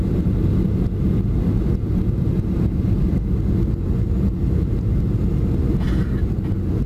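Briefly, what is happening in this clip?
Steady low cabin noise of a Boeing 737-400 in flight, from its CFM56-3 turbofan engines and the rush of air over the airframe, heard from a window seat beside the wing during descent to landing.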